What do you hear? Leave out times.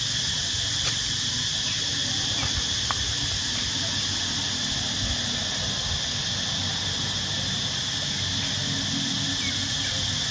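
Steady insect chorus, a high, even drone with a few faint short chirps over it.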